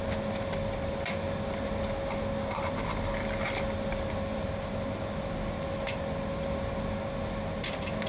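Scattered light metallic clicks and clinks of .22 rimfire cartridges being handled and loaded into a revolver's cylinder, over a faint steady hum.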